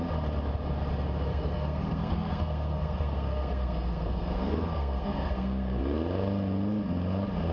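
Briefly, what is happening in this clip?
Dune buggy engine running under way while driving over sand dunes, heard from on board.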